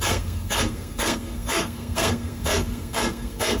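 Breath of fire: faint, rapid, forceful breaths in and out through the nose, about two a second, each exhale driven by a contraction of the abdominal muscles.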